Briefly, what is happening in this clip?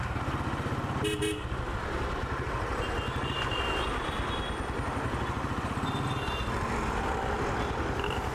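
Royal Enfield Thunderbird 350's single-cylinder engine running at low road speed with an even pulsing beat, heard from the rider's seat.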